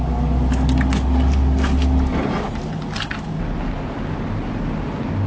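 Yellow slime being stretched and squeezed by hand, giving sharp wet pops and crackles about a half to three seconds in. A steady low hum runs under the first half.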